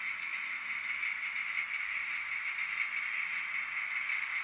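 HO-scale model freight wagons rolling past on the track: a steady hiss of the small metal wheels running on the rails.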